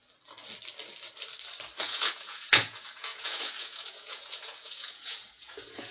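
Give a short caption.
Rustling and crinkling of plastic card sleeves and holders being handled.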